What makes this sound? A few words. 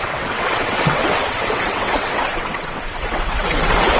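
ocean waves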